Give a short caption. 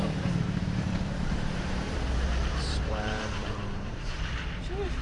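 Low, steady engine rumble of a pickup truck rolling slowly, heard from inside the cab, with short bits of voices now and then.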